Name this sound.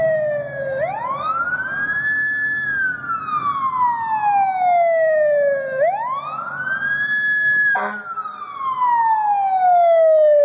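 siren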